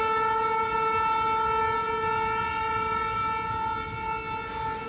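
Train horn sounding one long, steady, single-pitched blast that slowly eases off toward the end. Beneath it is the low rumble of a goods train of tank wagons rolling past.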